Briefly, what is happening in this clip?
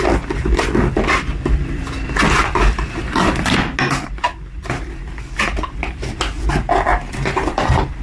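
Cardboard box and paper packaging being opened and handled by hand: irregular rustling, scraping and small knocks.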